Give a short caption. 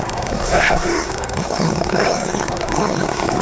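Spinning reel being cranked to retrieve a lure, over the steady rush of shallow river water.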